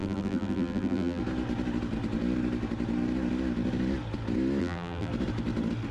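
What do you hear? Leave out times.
KTM 300 XC-W 300 cc two-stroke dirt bike engine working at low trail speed, its pitch rising and falling over and over as the throttle is blipped on and off.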